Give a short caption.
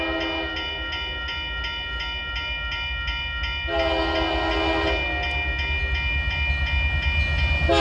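An approaching diesel freight locomotive sounds its multi-chime horn for the grade crossing in long blasts.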